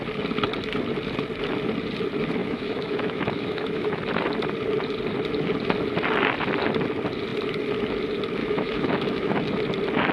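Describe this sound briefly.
Bicycle tyres rolling over a fine gravel path.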